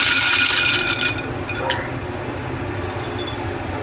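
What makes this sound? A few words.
pouring pasta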